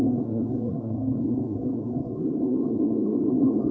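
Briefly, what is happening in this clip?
Large planetary gongs (Sun, Full Moon and Earth) played continuously with a mallet: a dense, sustained wash of low overlapping tones that swells afresh a few times as the gong is worked again.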